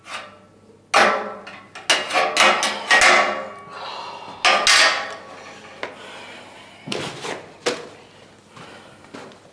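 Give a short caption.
A metal bar banging on metal.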